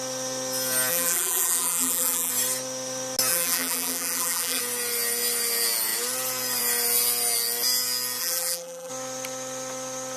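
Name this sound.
power tools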